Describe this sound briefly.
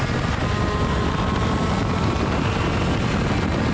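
A 125 cc two-stroke shifter kart engine at racing speed, under heavy wind buffeting on the microphone.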